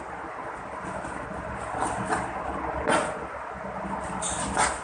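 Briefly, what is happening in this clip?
A kitchen knife cutting brinjal (small eggplant) into chunks on a wooden chopping board: a few sharp, irregular knocks of the blade on the board.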